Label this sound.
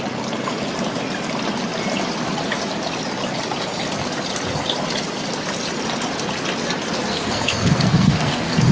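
wind bell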